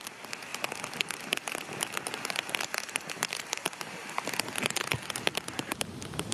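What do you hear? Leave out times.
Heavy rain, with drops hitting close to the microphone in a dense, fast ticking over a steady hiss of rain.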